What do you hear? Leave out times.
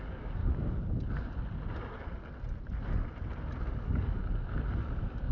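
Wind rushing over the microphone of a camera on a mountain bike descending a dirt singletrack, with tyres rolling over the trail and frequent small clicks and rattles from the bike.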